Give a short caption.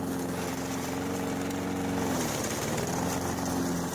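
Toro walk-behind lawnmower's small engine running steadily while cutting through tall grass.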